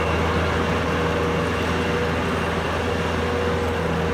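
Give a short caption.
Heavy snowplow's engine running steadily with a low hum.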